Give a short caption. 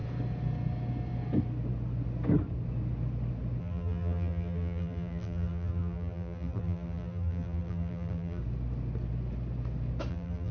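Steady low hum inside a Shinkansen passenger car as the train pulls slowly out of the station, broken by a few short clicks and knocks.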